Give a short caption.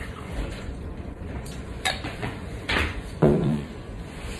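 Beer being poured from a glass bottle into a tall beer glass, with a few light glassy clinks.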